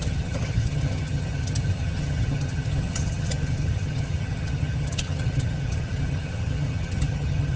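Egg-dipped bread frying in oil in a non-stick wok: a steady sizzle with scattered small pops and crackles, as a silicone spatula pushes the slices around. A dull knock about three seconds in.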